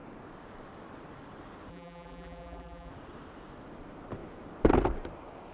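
Steady rushing noise, as of wind on an outdoor microphone, broken about five seconds in by a loud, half-second thump.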